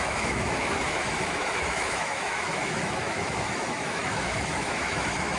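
Seven-carriage Hitachi Class 385 electric multiple unit passing through a station at speed without stopping: a steady, loud rush of wheel and rail noise and air as the carriages sweep past close by.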